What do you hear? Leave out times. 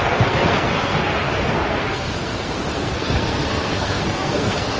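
Pacific Ocean surf.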